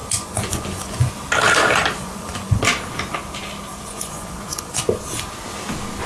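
Plastic K'nex rods and connectors clicking as they are snapped together and handled: a scattering of quiet, sharp clicks, with a short rustle of pieces a little over a second in.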